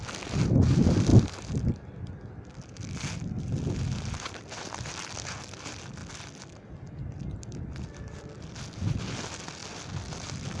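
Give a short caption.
Car tyre pressing down on and rolling over a flat-screen display, its plastic frame and screen cracking with a run of crackles and crunches.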